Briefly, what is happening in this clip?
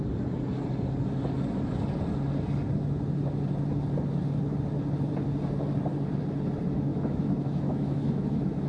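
Twin Maybach diesel engines of a British Railways Class 42 'Warship' diesel-hydraulic locomotive working hard, heard from an open carriage window.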